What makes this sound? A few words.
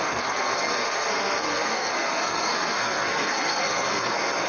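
insects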